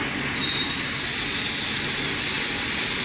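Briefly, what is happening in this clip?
Evaporative cooling pad production line running, with the paper corrugating and cutting machinery giving off a steady mechanical noise.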